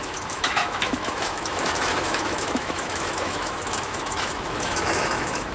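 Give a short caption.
Small geared electric motor of a miniature home-made concrete mixer running steadily, a rattling whir with fine rapid clicking of the gears.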